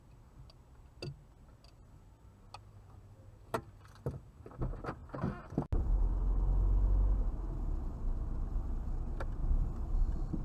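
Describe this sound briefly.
Sound inside a stationary car.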